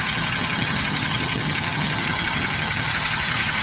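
Farm tractor engine running steadily at low speed, a continuous low chugging rumble. A fast, even ticking sits above it.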